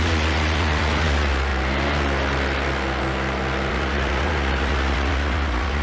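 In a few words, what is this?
paramotor engine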